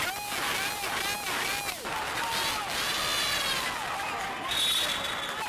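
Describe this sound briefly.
Indoor basketball game: a ball bouncing on a hardwood court, sneakers squeaking and players and spectators shouting.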